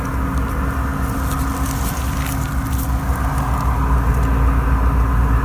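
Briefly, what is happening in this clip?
A deer fawn chewing banana from a hand.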